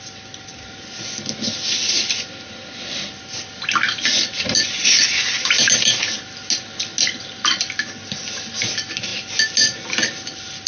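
Paintbrush swished and tapped in a glass jar of rinse water: a soft swish about half a second in, then irregular clinks and clatter.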